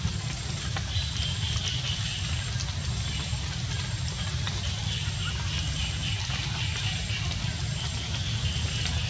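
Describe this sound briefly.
Steady outdoor background noise: a low rumble under a thin, high steady hum, with a hiss that swells and fades, and a couple of faint clicks.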